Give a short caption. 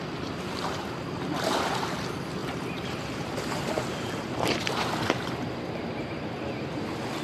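Steady rushing of a wide river's current mixed with wind on the microphone.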